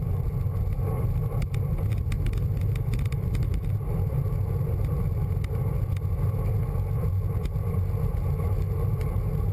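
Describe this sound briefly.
Steady low rumble of wind buffeting the microphone of a handlebar-mounted camera on a road bike riding at speed, mixed with tyre and road noise.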